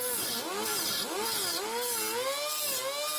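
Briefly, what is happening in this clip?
Pneumatic 5-inch high-speed sander grinding weld beads flush on a sheet-metal patch panel, its pitch swinging up and down as the disc bites and frees.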